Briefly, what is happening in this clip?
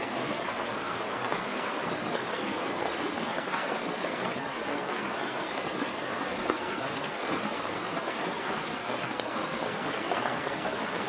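Steady, even rushing noise with no breaks or changes: the masking layer of a subliminal audio track, with spoken affirmations embedded beneath it.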